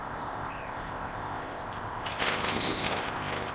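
Small birds chirping in the background with short gliding calls. About two seconds in, a stretch of rustling with a few light knocks begins and is the loudest sound.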